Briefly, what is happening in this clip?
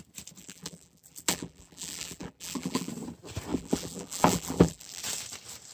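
Clear plastic shrink-wrap crinkling and rustling as it is peeled off a cardboard box, in irregular crackly bursts with short pauses between them.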